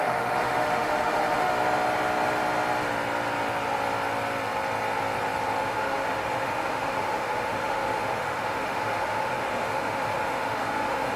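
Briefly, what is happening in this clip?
O.S. FT-120 Gemini II twin-cylinder four-stroke glow engine of a 25% SIG Spacewalker II model plane running steadily in flight, recorded from the plane's own cowl.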